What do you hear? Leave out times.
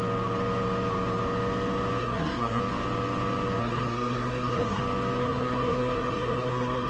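Snowmobile engine running steadily at travelling speed as the machine rides across snow.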